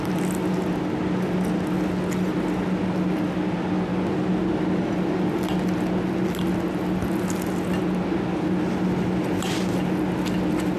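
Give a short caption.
Knife cutting through a rice-stuffed roast chicken in a glass baking dish: soft cutting sounds with a few sharp clinks of the blade against the glass.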